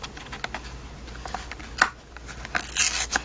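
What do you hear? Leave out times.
Paperboard toothpaste carton being torn open by hand.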